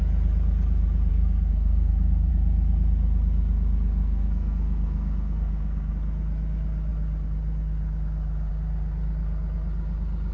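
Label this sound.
car engine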